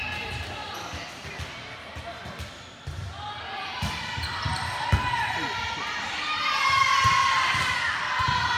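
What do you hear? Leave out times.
Indoor volleyball rally: the ball is struck and thuds on the hard gym floor, sneakers squeak in short arcs on the court, and players shout.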